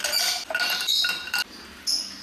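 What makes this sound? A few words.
ice in glass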